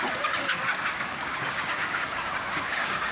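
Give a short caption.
A large flock of chickens, hens and roosters, all clucking and calling at once in a dense, continuous din.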